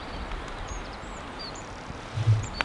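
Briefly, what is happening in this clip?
Outdoor rural ambience: small birds chirping high up, with a few buzzy trills, over a low, uneven rumble and a few faint clicks.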